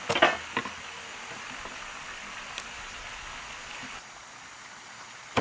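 Brief rustling and handling noises of plastic wrap being torn off and meat being pushed onto a spit, over a steady hiss: two short ones about half a second and half a second in, and a louder one near the end.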